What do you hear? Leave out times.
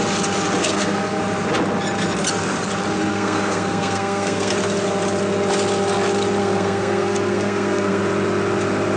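Excavator's diesel engine running at a steady speed while its bucket crushes a car body.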